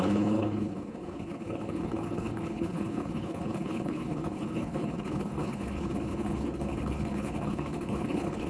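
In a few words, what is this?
car engine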